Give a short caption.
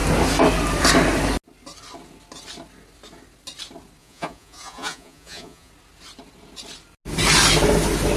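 A spatula scraping and stirring wheat flour roasting in ghee in a kadhai.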